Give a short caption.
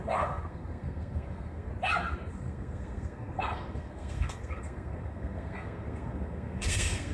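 A dog barking in short bursts.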